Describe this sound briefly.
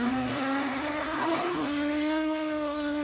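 BMW E36 M3 race car's S54 straight-six engine revving hard under acceleration: first a steady high note.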